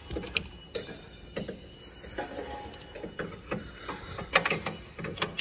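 Locking pliers and other hand tools clicking and clinking against metal parts, a string of irregular sharp clicks.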